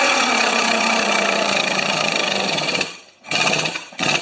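Cordless impact tool hammering a lawn mower's 5/8-inch blade bolt tight. It runs continuously for about three seconds as the bolt seats, then fires three short bursts.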